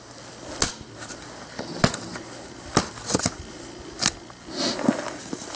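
Cold Steel Trail Hawk tomahawk chopping into a small piece of dead wood to split it: five sharp wooden knocks about a second apart, then a softer scuffing noise near the end.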